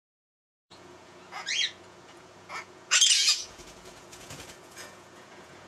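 Blue-crowned conure calling: a short rising call, a brief call about a second later, then a loud, harsh squawk. The bird is agitated and wants out of its cage.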